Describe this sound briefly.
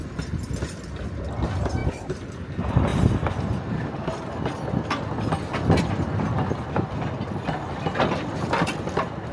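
Narrow-gauge steam train running by.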